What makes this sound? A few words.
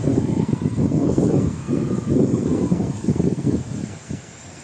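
siren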